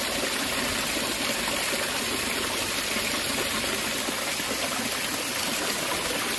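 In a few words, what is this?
running water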